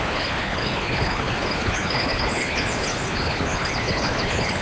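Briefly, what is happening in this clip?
Outdoor wildlife ambience.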